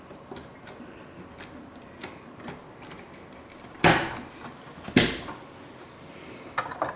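DDR4 server memory module pressed down into a motherboard DIMM slot, the slot's retention latches snapping shut with two sharp clicks about a second apart, a little after halfway. A quick run of smaller clicks follows near the end.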